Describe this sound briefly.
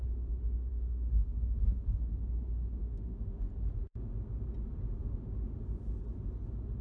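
Engine and road noise inside a van's cabin as it climbs a looping mountain road, a steady low rumble with a few faint knocks.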